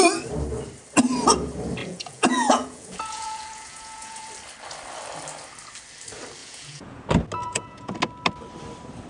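A man retching and gagging over a toilet for the first few seconds. Then comes the steady spray of shower water. About seven seconds in there is a loud thump and a couple of knocks over car-park noise.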